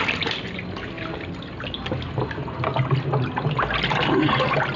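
Water splashing and sloshing in a plastic barrel as a plastic scoop dips in and lifts out live catfish with water. A sharp splash right at the start, getting louder toward the end.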